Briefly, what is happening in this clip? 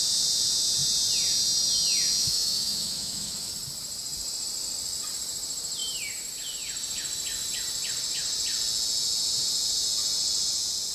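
Steady, high-pitched chorus of insects in a swamp.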